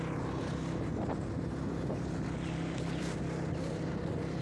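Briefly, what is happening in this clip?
A two-wheeler's engine runs steadily while riding, with road and wind noise over the microphone.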